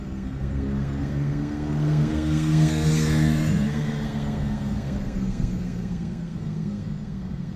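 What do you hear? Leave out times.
A heavy truck passes close by on a wet road.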